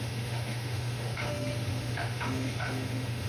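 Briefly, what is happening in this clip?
Spinach sizzling in sesame oil in a frying pan while a utensil stirs it.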